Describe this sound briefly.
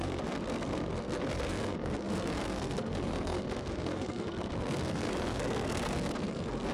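Mountain bike riding over a rocky trail, heard through a bike-mounted camera's microphone.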